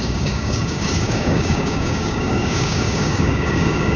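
Electric commuter train running, heard from inside the passenger car: a steady low rumble of wheels on rail with faint steady motor tones, and a few light clicks about a second in.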